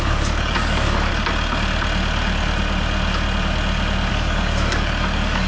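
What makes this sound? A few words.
tractor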